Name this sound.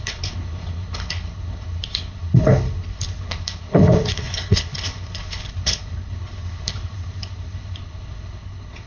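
canvas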